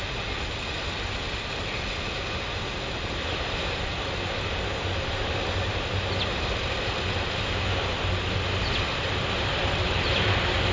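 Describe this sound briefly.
PKP ET41 twin-section electric locomotive hauling a train of Talbot hopper wagons approaching, its running noise growing steadily louder.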